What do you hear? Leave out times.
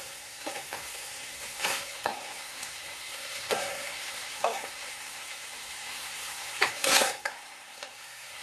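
Chicken livers and water spinach sizzling in a metal wok as a metal spatula stirs them, scraping and knocking against the pan with short metallic rings.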